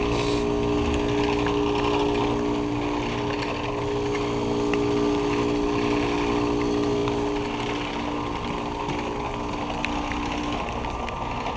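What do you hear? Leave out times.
Outdoor heat pump units running in the cold: a steady compressor hum under a broad hiss and fan rush. One of them is a 2021 Carrier 5-ton heat pump going through its defrost cycle.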